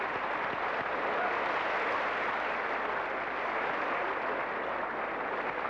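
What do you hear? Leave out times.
Large arena crowd applauding: a dense, steady clapping.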